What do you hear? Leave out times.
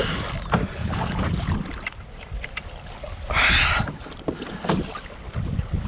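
Wind buffeting the microphone over a steady low rumble, with water sloshing against a kayak hull. It comes in rushing swells.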